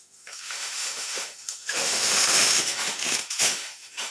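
Art silk saree being unfolded and lifted up, the fabric rustling and swishing; the loudest swish comes about one and a half seconds in and lasts a second or two, then fades to lighter rustling.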